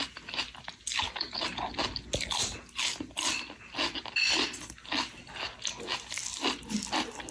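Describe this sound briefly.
Someone eating close to the microphone: repeated crisp crunches and wet chewing, as of raw cucumber slices and rice with sardines being bitten and chewed.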